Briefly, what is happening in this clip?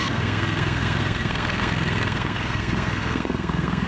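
Bell Boeing V-22 Osprey tiltrotor running on the ground with its proprotors turning: a steady high-pitched turbine whine over the rotor noise.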